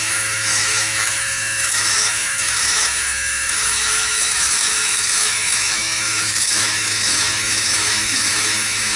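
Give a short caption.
Electric beard trimmer running with a steady buzz while it is pressed and moved over the upper lip and chin, shaving off a mustache. A scratchy high-pitched noise over the buzz rises and falls as the head moves over the skin.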